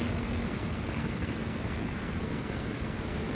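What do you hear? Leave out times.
Yamaha FZR600R's inline-four engine running under load while riding.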